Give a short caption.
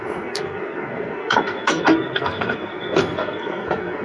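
Sharp clicks and light knocks of a motherboard and loosened screws being handled and lifted out of a steel desktop PC case, over steady background noise.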